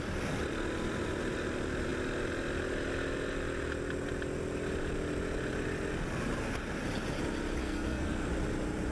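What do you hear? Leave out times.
Racing kart engine heard from on board, running hard, its pitch rising and falling as the kart speeds up on the straights and slows for the corners.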